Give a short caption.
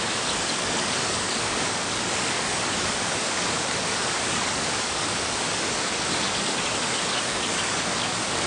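Tall waterfall pouring into its plunge pool: a steady, even rush of falling water.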